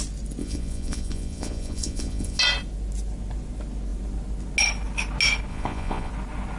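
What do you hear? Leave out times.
A metal fork clinking against a glass mixing bowl while flour is worked into a wet batter: about seven sharp, ringing clinks.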